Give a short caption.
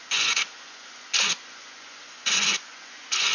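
Mechanical noise from a Sony A9 camera and its lens.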